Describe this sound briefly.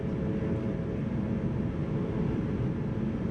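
Running noise heard inside a passenger car of a JR 185 series electric train: a steady rumble of wheels on rail and running gear, with a few faint steady tones in it.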